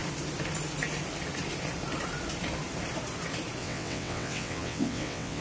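Cooking oil heating in a steel kadai over a gas burner, giving a fine, steady crackle of small ticks, with two sharper clicks about half a second in.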